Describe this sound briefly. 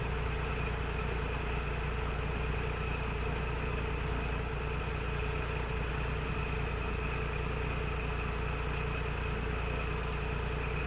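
Steady drone of an engine running at constant speed: a low hum with a few held tones above it, unbroken throughout.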